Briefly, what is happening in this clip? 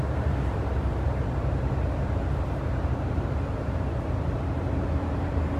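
Volvo B7TL double-decker bus's six-cylinder diesel engine running as the bus drives along, heard from inside the lower deck as a steady low drone.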